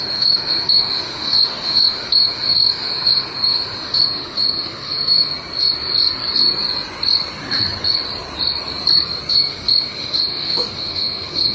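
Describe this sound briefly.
Cricket chirping from a phone's speaker.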